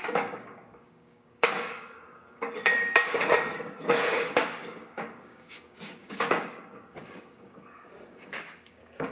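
Heavy steel plates on a shop press bed clanking and scraping as they are moved and set in place. There is a string of about eight metal knocks, several of them ringing on briefly.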